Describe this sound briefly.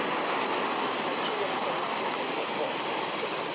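Insects droning in the forest: a steady, high-pitched buzz that pulses slightly, over an even background hiss.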